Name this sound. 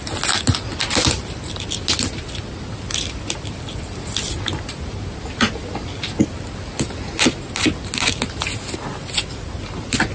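stag beetle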